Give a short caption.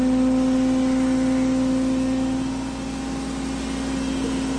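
Hydraulic excavator running with a steady hum and whine while it holds a suspended concrete culvert cover.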